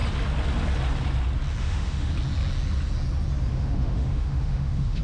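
Boat engine running steadily, a continuous low drone with an even hiss over it.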